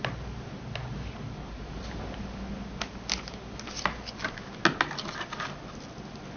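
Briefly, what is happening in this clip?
A plastic zip-top bag crinkling and rustling in short bursts as shredded vegetables and seared salmon are put into it. Light clicks are scattered throughout.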